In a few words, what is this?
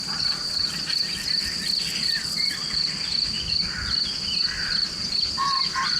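insect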